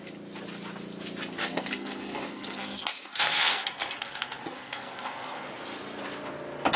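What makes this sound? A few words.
security gate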